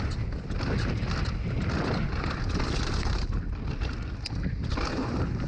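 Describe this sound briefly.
Wind buffeting the microphone of a camera riding on a downhill mountain bike at speed, with the tyres rolling over dirt and roots in a steady rumble. The bike's chain and parts rattle and clack, with scattered sharp clicks and knocks.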